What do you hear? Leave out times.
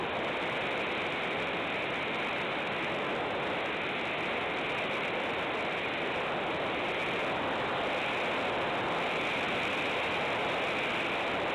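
Onboard-camera sound of an Easy Star RC plane in flight.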